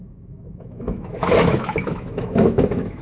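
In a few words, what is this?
running water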